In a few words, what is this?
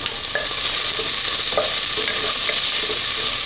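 frying food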